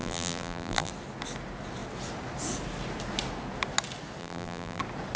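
A pen writing on a sheet of paper on a table: faint scratchy strokes with a few light taps.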